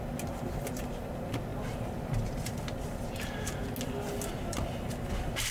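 Trading cards flipped through by hand: faint soft clicks as cards slide off the stack, then a louder rustle of cards near the end.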